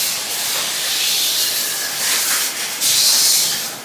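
A few soft swishes of a plastic hula hoop turning and rubbing through the hands.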